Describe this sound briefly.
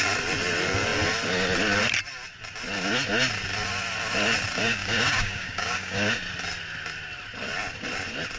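Dirt bike engine riding a bumpy trail, its pitch rising and falling with the throttle, under steady wind rush on the helmet camera.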